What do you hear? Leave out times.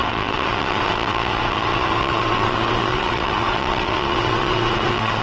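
Air-cooled Volkswagen flat-four engine of a Formula Vee single-seater racing at speed, heard from onboard. Its note climbs and drops several times as it is driven through the gears, over a steady rush of wind and road noise.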